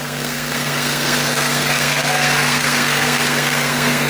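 Audience applauding in a hall, swelling about a second in and easing off near the end, with a steady low hum underneath.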